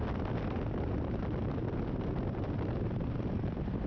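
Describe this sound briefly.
Loud, steady noise of a vehicle on the move: heavy wind buffeting on the microphone over a low, steady drone.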